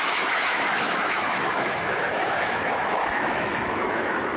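Blackburn Buccaneer's twin Rolls-Royce Spey turbofans, a loud, steady jet noise as the aircraft flies past and climbs away.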